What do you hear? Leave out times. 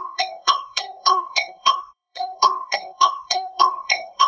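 A bright two-note chime, alternating a higher and a lower note in two runs of about eight notes, each note struck and ringing briefly.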